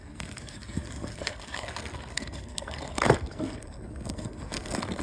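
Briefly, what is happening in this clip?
Plastic packaging crinkling and rustling as a dog-treat packet is handled, with a few sharp knocks.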